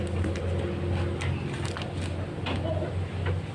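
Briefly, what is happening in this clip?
A plastic-wrapped parcel being handled, its wrapping crinkling with scattered small clicks and crackles over a steady low hum.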